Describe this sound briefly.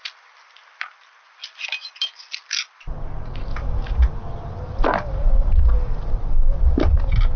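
Hatchet chopping through lamb meat and bone on a table: irregular sharp knocks. In the quieter middle stretch a knife slices and scrapes meat on a cutting board with small clicks.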